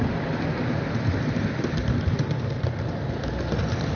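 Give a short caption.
Electric model train, a steam-style locomotive pulling hopper cars, running on its track.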